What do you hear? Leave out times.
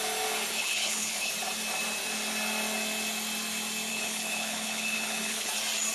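Electric motors of a homemade gyroscopic inertial thruster running through drive cycles.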